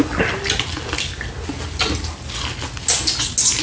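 Mouth sounds of eating sauce-soaked corn on the cob: wet chewing, sucking and lip smacks, with two louder wet smacks a little after three seconds in.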